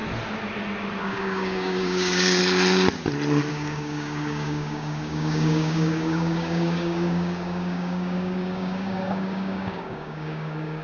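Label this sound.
race car engine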